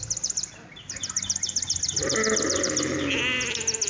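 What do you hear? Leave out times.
Bleating farm animals calling again and again.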